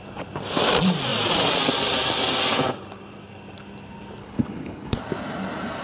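A firework burning with a loud hiss for about two seconds; it starts suddenly and stops sharply. Later there is a single sharp click, then a faint steady hiss as a lighter flame is held to a stick firework's fuse.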